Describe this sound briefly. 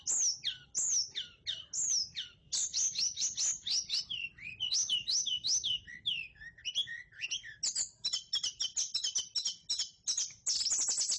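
White-rumped shama singing nonstop.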